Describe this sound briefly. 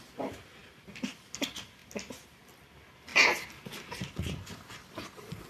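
Chihuahua puppy making short, scattered play noises as it tussles in a duvet, with the bedding rustling.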